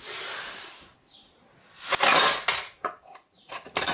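Small metal parts clinking and rattling together in hands, in several short bursts. A soft rustle comes first, the loudest clatter about two seconds in, then a few single clicks and more clinks near the end.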